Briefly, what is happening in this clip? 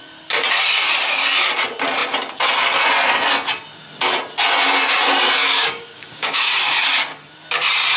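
Metal bench scraper dragged across the steel cooktop of a Blackstone tabletop griddle.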